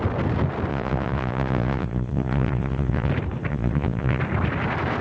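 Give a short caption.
Wind rushing over the microphone of a moving vehicle, with a steady low engine drone underneath.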